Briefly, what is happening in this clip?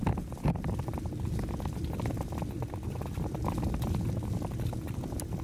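Wind buffeting the microphone of a camera riding on a moving bicycle: a steady low rumble, with frequent small knocks and rattles from the ride over the pavement.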